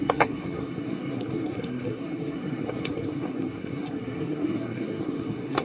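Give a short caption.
Small clicks and taps of a precision screwdriver, screws and tweezers being handled and set down on a tabletop, scattered over a steady low background hum.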